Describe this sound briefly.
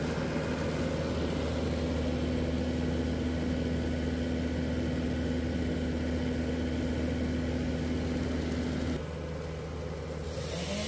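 A Bobcat heavy-equipment diesel engine running steadily.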